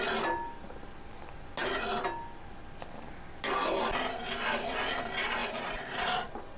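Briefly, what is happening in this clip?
A spoon stirring and scraping thick, reducing brahmi paste around a pan.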